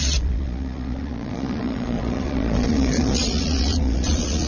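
Compressed air hissing through a dial-gauge tire inflator clamped on a car tire's valve, as the tire's pressure is set. A short burst right at the start, then several bursts about three seconds in that turn into a steady hiss near the end, over a steady low hum.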